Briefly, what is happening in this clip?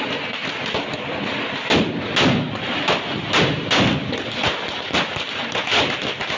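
Firecrackers bursting in a rapid, irregular string of sharp bangs.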